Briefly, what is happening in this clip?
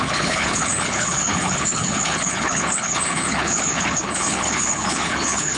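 Dump truck's diesel engine running steadily while its tipper bed is raised and a load of soil is dumped.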